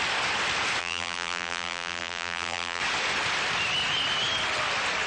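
Audience applauding steadily, with a couple of short high whistles over the clapping.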